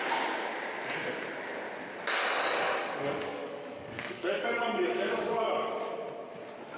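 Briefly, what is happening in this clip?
Stocks sliding over a concrete hall floor and knocking sharply into other stocks at the target, several hard knocks over the stretch, with people talking in a large hall.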